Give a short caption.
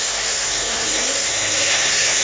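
Rotary turntable filling and capping machine running: a steady hiss over a low hum.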